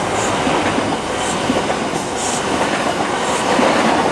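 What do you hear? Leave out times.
East Coast electric express of Mk4 coaches passing through a station at speed.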